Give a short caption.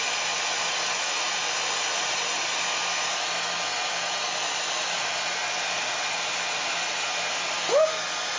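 Handheld blow dryer running steadily on a warm setting.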